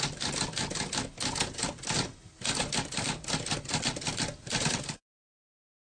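Typewriter keys clacking in a rapid, irregular run of keystrokes, with a brief pause about halfway through, stopping a little after four and a half seconds in.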